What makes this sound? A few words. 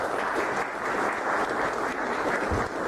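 applause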